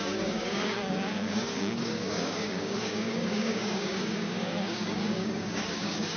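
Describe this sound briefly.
Several motocross dirt bike engines revving as the bikes race round a dirt track, their pitch rising and falling with the throttle.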